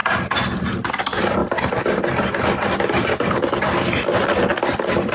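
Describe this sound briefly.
Cardboard tablet box and paper inserts being handled, with rustling, scraping and light knocks and taps. Underneath runs a steady low hum.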